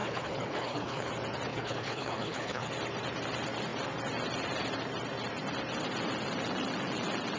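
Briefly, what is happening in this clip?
Waco biplane's radial engine droning steadily in cruise, with heavy wind rush through the open cockpit.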